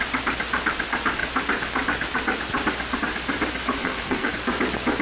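A fishing boat's inboard engine running steadily with a rapid, even knocking beat of about six strokes a second.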